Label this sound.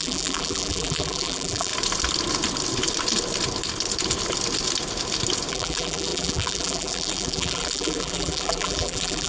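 underwater ambience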